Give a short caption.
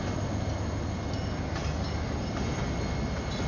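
Passenger coaches of a Pakistan Railways express rolling past, the wheels clicking steadily over rail joints under a continuous rumble, with a few brief high squeals.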